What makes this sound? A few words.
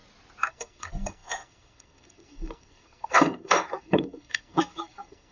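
sewing machine handling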